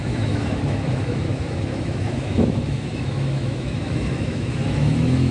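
Quad bike (ATV) engines running close by, a steady low drone that swells a little near the end, with one brief louder noise about halfway through.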